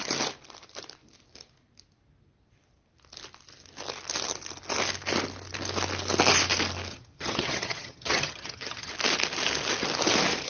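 Thin clear plastic packaging bag crinkling as hands handle it and pull it open. There is a short burst at the start, then near-continuous crinkling from about three seconds in that stops near the end.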